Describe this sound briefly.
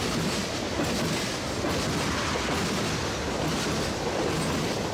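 Freight train rolling past close, its wheels clicking in a steady rhythm over the rail joints.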